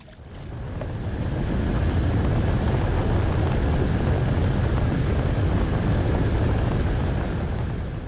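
Bass boat running at speed across open water: a loud, steady rush of wind buffeting the microphone along with hull and water noise, swelling up over the first second or two and fading near the end. A short click comes just at the start.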